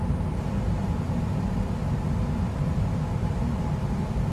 Sound effects > Objects / House appliances
HVAC Closet Door Open and Close
An HVAC closet door is opened, revealing the loud sound of the system running, and then the door is closed.